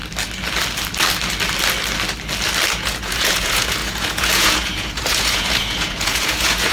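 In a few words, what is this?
plastic bag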